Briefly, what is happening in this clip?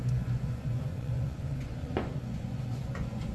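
A steady low mechanical hum.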